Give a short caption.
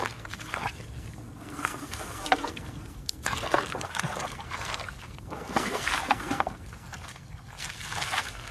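Hands groping through shallow muddy water, with irregular sloshing and splashing.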